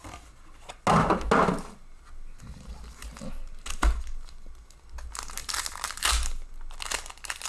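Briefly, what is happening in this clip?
Foil trading-card pack wrappers being torn open and crinkled by hand, in repeated short rustling bursts.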